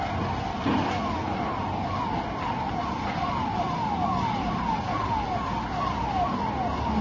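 Emergency vehicle siren wailing, each cycle sweeping down in pitch, about twice a second. A single sharp bang about a second in is the loudest sound.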